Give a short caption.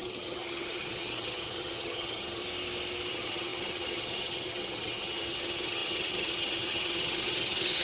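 Belt grinder running with a steady hum while a Takeda nakiri's steel blade is ground on a 120-grit belt.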